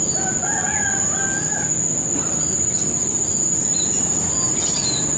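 Steady high-pitched insect chirring, with a few short bird calls over it, the clearest about half a second to one and a half seconds in.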